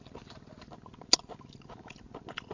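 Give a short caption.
A person chewing raw spiny lobster meat, with wet mouth clicks and lip smacks, and scattered sharp clicks throughout.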